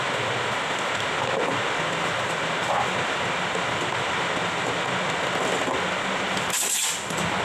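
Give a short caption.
Compressed-air blow gun blasting air through a pleated scooter air filter element to blow the dust out.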